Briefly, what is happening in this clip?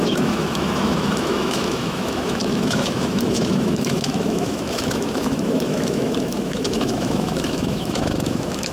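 Pigeon cooing in low, soft swells, against a patter of sharp ticks throughout.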